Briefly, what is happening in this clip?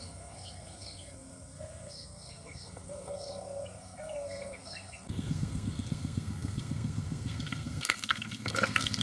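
Birds chirping and calling: many short high chirps and a repeated lower warbling call over a steady high hum.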